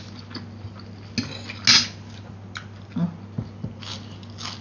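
A person chewing a mouthful of crunchy fried peanuts and anchovies, with a sharp loud crack about two seconds in and a few light clicks of a metal fork. Short crunching chews come again near the end.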